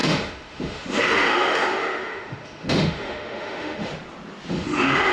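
A man breathing hard while doing TRX pull-ups: two long forceful exhales. Between them are two sharp knocks about three seconds apart.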